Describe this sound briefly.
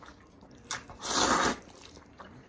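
A person slurping noodles and chewing.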